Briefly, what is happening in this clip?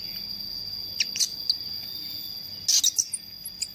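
Steady high-pitched cricket chirring.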